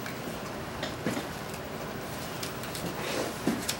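A deck of playing cards being handled and mixed in the hands: light clicks and snaps at irregular times.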